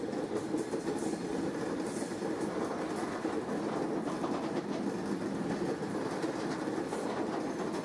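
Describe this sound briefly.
Loaded Autoballaster hopper wagons of a heavy ballast train rolling slowly past close by: a steady rumble with the clatter of wagon wheels on the rails.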